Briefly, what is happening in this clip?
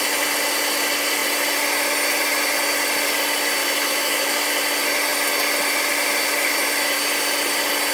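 Steady whir of high-speed cooling fans on crypto-mining hardware: a constant hiss with a few steady whining tones over it, unchanging throughout.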